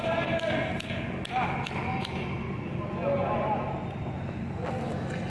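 Rhythmic hand clapping, about two claps a second, that stops about two seconds in, with faint voices behind it.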